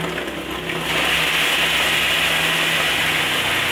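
Soaked rice vermicelli sizzling as it is dropped into a hot wok of fried egg; a steady hiss sets in about a second in and holds.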